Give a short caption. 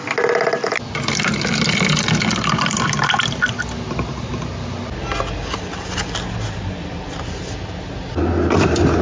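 Kitchen preparation sounds across several short cuts: a milky liquid mixture being poured and stirred, with clinks and knocks of utensils and containers.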